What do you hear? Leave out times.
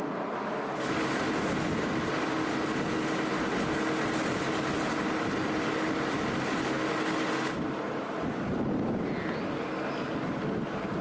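Steady on-deck noise of a ship under way: a rumbling hiss with faint steady machinery hums. It changes abruptly several times where the recording is cut.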